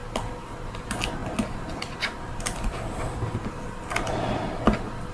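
Irregular small clicks and ticks of plastic and a thin tool as the BMS circuit board of an electric scooter battery pack is prised out of its plastic holder.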